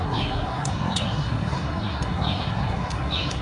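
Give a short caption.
A small woodpecker pecking at a peanut, giving sharp, irregular taps.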